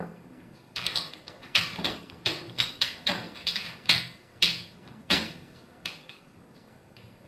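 A Cooler Master SickleFlow 120 case fan's plastic frame clicking and knocking against the metal front of a PC case as it is fitted into place. There is a quick run of about a dozen sharp clicks, then one more click near the end.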